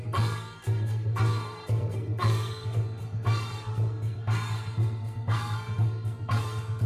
Dalongdong Baoan Temple, Taipei City - walking in the temple
walking in the temple